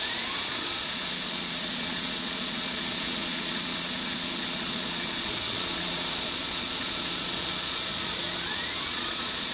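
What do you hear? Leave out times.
CNC milling machine cutting brass plate with a small end mill: a steady high hiss from the spindle and cut.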